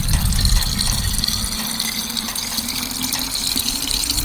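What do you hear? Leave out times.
Water poured from a watering can into a plastic bottle sunk in a potato tub.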